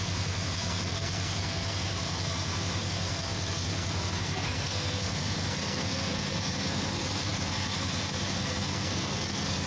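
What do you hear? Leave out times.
Steady drone of heavy open-cast mining machinery running close by: a low engine hum under a constant rushing noise, unchanging throughout.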